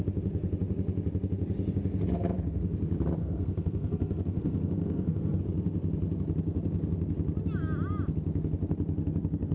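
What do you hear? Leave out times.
Motorcycle engine running steadily at low revs, heard close up from the rider's own bike, with no revving or changes in pitch.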